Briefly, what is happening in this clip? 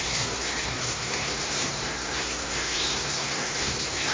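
Water spraying steadily from a hand-held hose nozzle onto a dog's coat and splashing into a bathtub, as the dog is wetted down for a bath.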